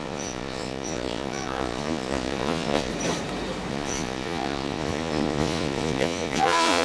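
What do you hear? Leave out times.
Train arriving at a station platform: a steady rumble of wheels on the rails.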